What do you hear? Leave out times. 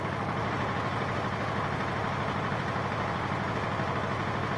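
An engine running steadily at one constant speed, an even low hum that does not change.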